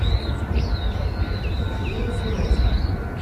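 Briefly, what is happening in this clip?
Small birds chirping, a run of short whistled notes that bend up and down, repeated through the whole stretch, over a steady low rumble of outdoor background noise.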